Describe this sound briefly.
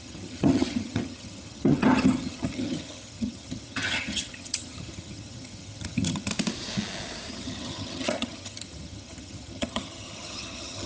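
An iPad Air's cardboard retail box handled on a wooden table.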